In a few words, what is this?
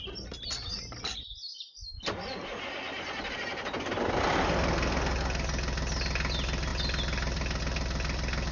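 engine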